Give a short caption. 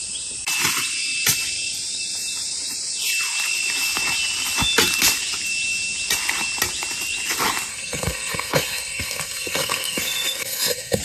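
Outdoor ambience: a steady high hiss and a thin steady tone, with scattered sharp snaps and knocks.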